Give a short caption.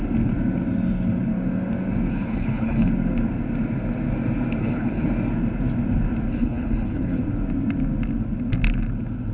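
Vauxhall Astra VXR's turbocharged 2.0-litre four-cylinder engine running at speed, heard from inside the cabin along with tyre and road noise, its note drifting slightly up and down.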